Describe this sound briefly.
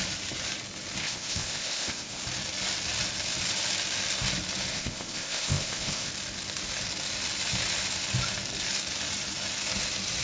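Rice pin noodles (lou shu fun) sizzling in garlic oil in a non-stick pan, stirred with a silicone spatula. It is a steady frying hiss with a few soft knocks of the spatula now and then.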